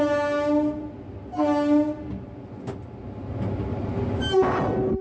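Air horn of a WCAG-1 electric locomotive sounded from inside the cab: a steady-pitched blast of about a second, a shorter second blast, then a brief hissier burst near the end.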